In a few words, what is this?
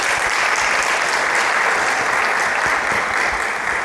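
applause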